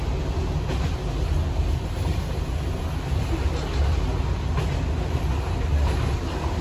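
Passenger train running: a steady low rumble, with a few faint clacks from the wheels.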